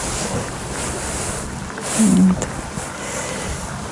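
A woman's brief hum or murmured syllable about two seconds in, over faint background noise.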